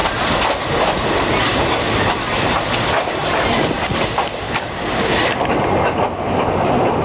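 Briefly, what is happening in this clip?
Passenger train running on the rails, heard from an open carriage window: steady running noise of the coaches, with the clickety-clack of the wheels over rail joints.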